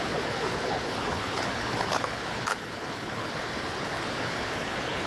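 Steady rushing of river water at a river crossing, with a few sharp clicks a little over two seconds in; the sound cuts off abruptly near the end.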